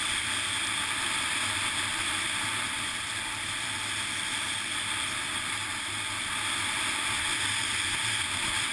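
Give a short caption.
Wind rushing over a GoPro HERO2 carried at downhill racing speed, together with skis running on hard snow.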